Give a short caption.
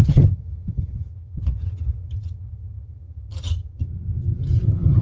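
1995 Windmere (Lakewood) box fan: a few clicks.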